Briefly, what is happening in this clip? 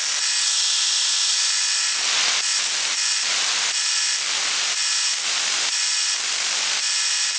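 Belt grinder grinding a steel dagger blank.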